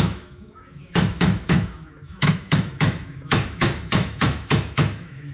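Hammer blows on a 1/2-inch grade 8 shoulder bolt, driving it through a golf cart's leaf-spring shackle and new Delrin bushings: about a dozen sharp strikes in quick runs of two or three, with short pauses between. The bolt is stopping on its threads and will not come out the other side.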